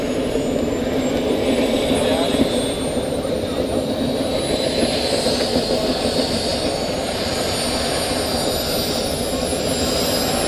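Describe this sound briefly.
Model jet's kerosene gas turbine running on the ground with a steady high whine.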